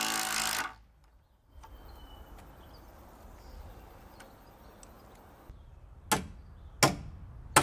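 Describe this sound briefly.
A wooden-handled claw hammer driving nails into timber framing.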